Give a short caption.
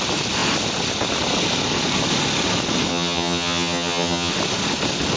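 Steady rush of wind over the microphone on a moving motorcycle, with the motorcycle's engine running underneath.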